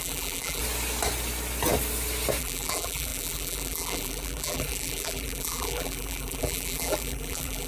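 Pork pieces sizzling and frying in soy sauce as the sauce cooks down, stirred with a spatula that scrapes and knocks against the pan about once or twice a second.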